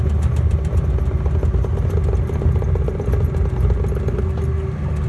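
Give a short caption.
Compact excavator's diesel engine running steadily with a constant hydraulic whine, heard from the operator's seat while the machine carries a boulder in its bucket and thumb.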